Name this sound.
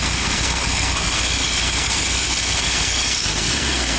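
car engine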